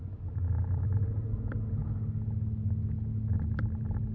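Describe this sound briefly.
Dishwasher motor running, heard from inside the tub.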